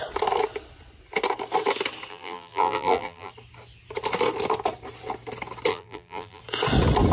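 Three short runs of rapid metallic clicking from a hand wrench worked over a small-block Ford V8, as the engine is turned by hand to line up the distributor, with a faint steady low hum underneath.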